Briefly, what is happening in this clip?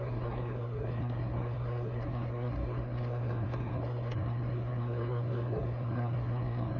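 Steady low drone of a hydraulic forging press's power unit running.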